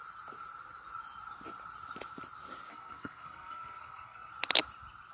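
Chorus of Brood II 17-year periodical cicadas: a steady, unbroken drone. A quick cluster of sharp clicks sounds about four and a half seconds in.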